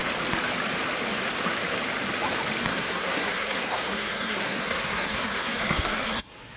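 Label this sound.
stream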